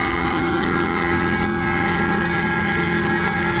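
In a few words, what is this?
window motor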